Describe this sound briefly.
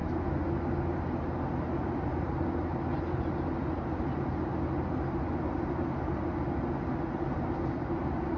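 Steady cabin drone inside a Boeing 737-800 with its CFM56-7B engines running: a loud low hum that holds an even pitch with no spool-up or change.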